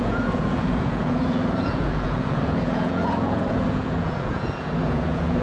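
Boeing 777-300ER's GE90 jet engines heard from the ground as a steady low rumble while the airliner climbs away after takeoff.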